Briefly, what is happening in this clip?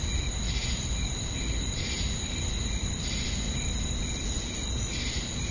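Steady chorus of crickets: a continuous high trill.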